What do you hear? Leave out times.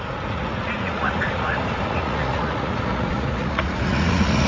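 Ambulance pulling away with its engine noise building.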